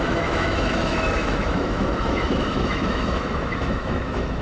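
Cars of an Amtrak passenger train rolling past at close range, a steady rumble of steel wheels on the rails.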